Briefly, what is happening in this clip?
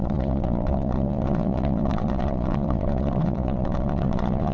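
Bicycle riding along a gravel-and-paved rail trail: a steady rush of wind over the camera microphone mixed with tyre noise, with a low hum and fine crackling ticks.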